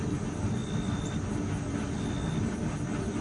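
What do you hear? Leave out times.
A steady low rumble of running machinery, unchanging throughout.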